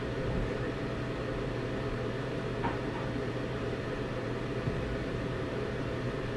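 Steady background hum and hiss of room tone, with a faint click about two and a half seconds in.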